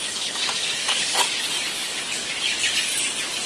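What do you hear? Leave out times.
A dense chorus of many small birds calling at once, a continuous high twittering chatter made of countless short overlapping chirps, with an occasional sharp click.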